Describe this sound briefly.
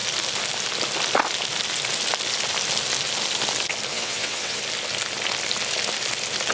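Small shemaya fish frying in a pan of hot vegetable oil and butter: a steady dense sizzle with scattered crackles and a few sharper pops.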